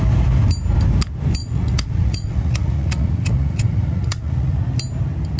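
Zippo lighter with a 1948 brass case and a nickel insert with a replaced cam, its lid clicked open and snapped shut over and over: a dozen or so sharp metallic clicks at uneven spacing, some with a brief ring. A steady low traffic rumble runs underneath.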